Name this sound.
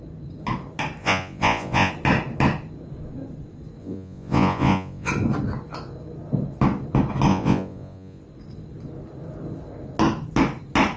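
knife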